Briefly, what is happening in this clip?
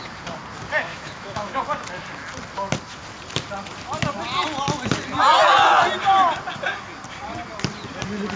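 Footballers calling out to each other on a training pitch, with the sharp thud of a ball being kicked now and then.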